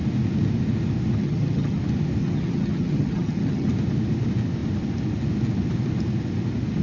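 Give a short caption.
Jet airliner cabin noise in cruise-like flight, heard from inside the cabin: a steady, low, even rush of engine and airflow noise with a faint constant hum, unchanging throughout.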